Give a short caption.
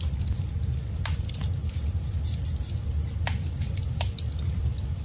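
Paper and craft materials being handled close up: scattered small clicks, taps and rustles at an irregular pace, over a steady low hum.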